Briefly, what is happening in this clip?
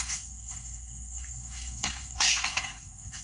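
Outdoor ambience of a steady high-pitched insect drone, broken by scattered sharp clicks.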